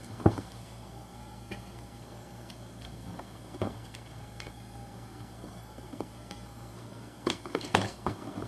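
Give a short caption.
A cardboard box being handled and opened: scattered light clicks and taps of card and packaging.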